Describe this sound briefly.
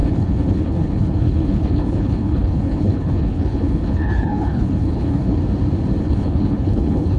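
Steady roar of an Airbus A319 airliner's engines and airflow, heard inside the cabin from a window seat over the wing during the descent to land. Three short, falling, high-pitched cries sound over it.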